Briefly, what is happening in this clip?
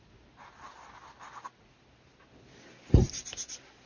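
Red felt-tip marker scratching on a canvas in short colouring strokes, in several brief bursts. Later a single sharp thump, with a short scratch after it.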